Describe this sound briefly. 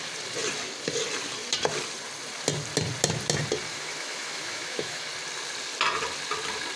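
Chicken karahi sizzling and frying in a metal pot.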